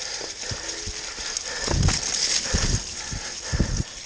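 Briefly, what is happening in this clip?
Mountain bike descending a rough, rooty dirt trail at speed: tyres rolling on mud, with irregular knocks and rattles from the chain and frame over bumps, and wind noise on the camera microphone.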